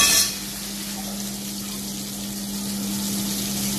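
Rui fish steaks frying in oil in a stainless steel pan, an even steady sizzle with a steady low hum underneath. A short loud burst of noise comes right at the start.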